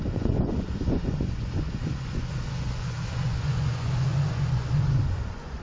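Sea-Doo personal watercraft's engine running steadily as it approaches across the water, its note dropping away near the end as it slows.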